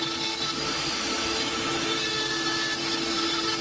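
Rotary carving tool spinning a Kutzall carbide taper burr against wood, a faint steady motor hum with a level tone as it feathers the cut.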